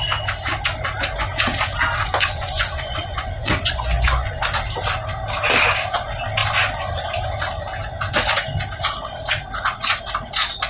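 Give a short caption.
Eating with the hands: wet chewing and mouth clicks, with fingers squishing curry-soaked rice, as a stream of short clicks and smacks.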